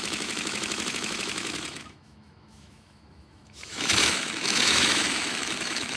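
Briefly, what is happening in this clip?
A paper four-cylinder radial air-engine model running on breath blown through a tube, with a fast, even clatter.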